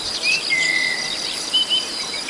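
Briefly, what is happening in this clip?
Several woodland birds chirping and calling in short scattered notes.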